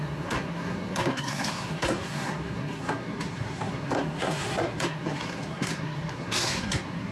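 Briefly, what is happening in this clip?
Handling noise from a handheld phone being held and moved: scattered light clicks and knocks, a few at a time and irregularly spaced, over a steady low hum.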